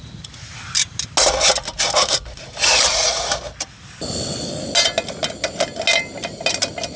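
Metal cookware scraping and clattering as aluminium pots are fitted into a perforated stove windscreen over a gas canister burner. About three and a half seconds in, a steady low rush begins, followed by a run of light metallic clicks and clinks.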